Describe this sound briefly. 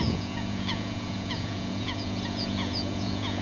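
Steady low electrical hum on the recording.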